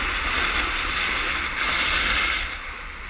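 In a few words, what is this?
snow carving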